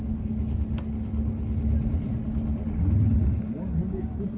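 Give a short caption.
Chevrolet C8 Corvette's V8 accelerating hard from a standing start.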